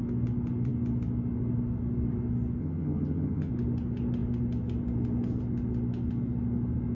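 Light, scattered clicks and ticks of hands moving close to the microphone, over a steady low hum.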